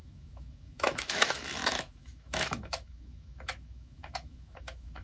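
A corded desk telephone being handled: the handset picked up with a rustle and clatter, then a run of light clicks as number keys are pressed to dial.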